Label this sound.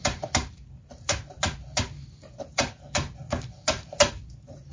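knife chopping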